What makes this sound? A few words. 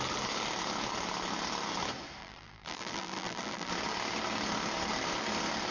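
impact wrench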